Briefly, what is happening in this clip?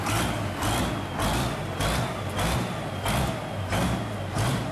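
Pulling tractor's engine running loudly.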